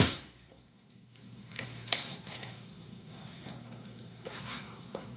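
A kitchen knife chopping down through raw chicken onto a wooden cutting board. One sharp knock comes just after the start, then a run of slicing and scraping strokes with a few lighter taps.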